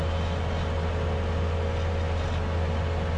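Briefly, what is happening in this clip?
Bobcat S250 skid-steer loader's diesel engine running steadily as the machine pushes snow, a low drone heard from inside the cab.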